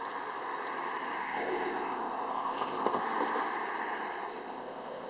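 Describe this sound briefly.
Outdoor road traffic noise.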